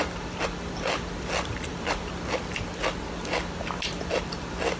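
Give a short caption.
A person biting and chewing crunchy raw vegetables close to the microphone: many short crunches and mouth clicks.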